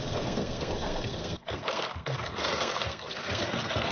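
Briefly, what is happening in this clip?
Dry penne pasta rattling in its cardboard box as the box is opened and tipped, the hard pieces clattering against each other and the cardboard.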